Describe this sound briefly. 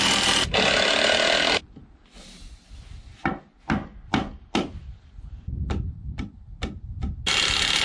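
Power saw cutting through wood in three long runs.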